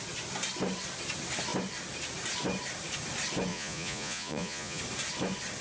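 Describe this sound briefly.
Mechanical punch press running in production, stamping slinger parts from coil strip stock: a regular, unbroken rhythm of sharp stamping strokes over a constant hiss.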